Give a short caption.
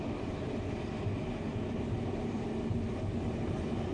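Electric suburban train heard from inside the carriage while running at speed.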